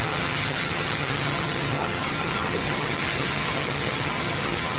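XGJ automatic colour ice lolly production line running: a steady machine hum with a constant hiss over it.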